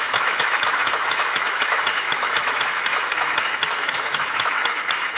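Audience applauding steadily, with many separate claps standing out sharply above the general clapping.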